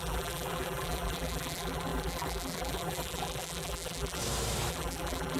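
Steady rushing of a grill exhaust vent fan over a gas grill, with T-bone steaks sizzling on the grates.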